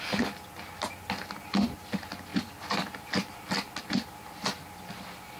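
A hand poking and squeezing a large batch of fluffy shaving-cream slime in a plastic tub, giving a string of short, irregular clicks and pops about two a second.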